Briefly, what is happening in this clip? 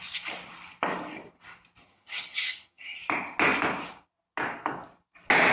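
Hammer striking a wooden block held against a glued pine door frame to knock the frame apart: a run of irregular knocks.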